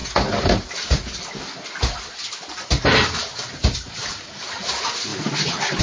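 Fish being shifted about by hand in a boat's wooden fish hold: wet sloshing and splashing with irregular thuds and knocks as fish and bodies bump against the hold.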